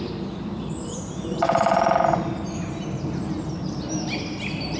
Warburg Nature Reserve - Greater Spotted Woodpecker drumming with a Jetplane
Just as I arrived in the car park at the reserve on a lovely clear but cold morning with mist in the vally, the woodpecker started his territorial pecking on an old dead oak branch 30feet above me.Sony M10 with Rode Videomic ProX.